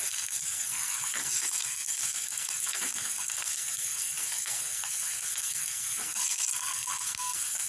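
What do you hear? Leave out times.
Intermittent crinkling and rustling of plastic strapping being pulled and knotted around split-bamboo slats by hand, over a steady high-pitched drone of insects.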